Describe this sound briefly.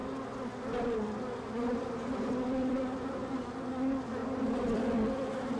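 Many honey bees buzzing around a hive that is open for inspection: a dense, steady hum that swells a little now and then.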